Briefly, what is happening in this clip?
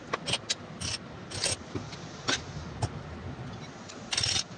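Metal parts of a CAV diesel fuel injection pump clinking and tapping as it is taken apart by hand.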